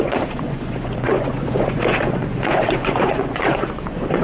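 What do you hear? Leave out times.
Splashing and thrashing in shallow swamp water.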